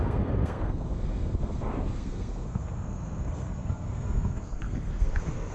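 Steady wind buffeting on an action camera's microphone as a paraglider flies.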